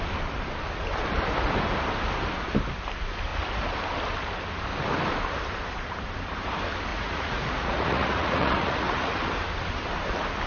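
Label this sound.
ocean waves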